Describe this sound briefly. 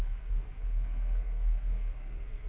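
Patrol boat's engines running steadily, a deep, even rumble heard inside the wheelhouse while the boat is under way.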